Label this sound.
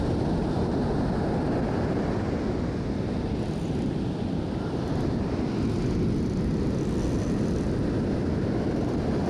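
surf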